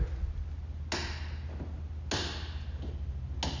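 Aircraft strobe lights ticking as they fire: three sharp ticks about a second and a quarter apart, over a low steady hum.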